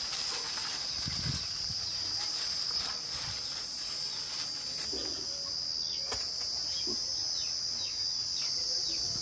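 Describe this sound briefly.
Steady high-pitched drone of insects.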